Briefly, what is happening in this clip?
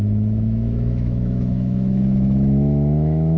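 1989 BMW E30 320i's M20B20 two-litre straight-six running through a Scorpion half-system exhaust, heard from the rear bumper on the move.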